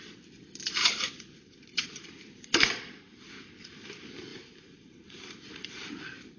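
Blue painter's tape pulled off its roll and torn, with a click and then a sharp knock about two and a half seconds in as the roll is set down on the wooden bench, followed by faint crinkling as the tape is wrapped round a drill bit as a depth-stop flag.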